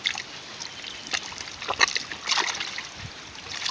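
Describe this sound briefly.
Hands scooping and squelching through wet mud and shallow muddy water.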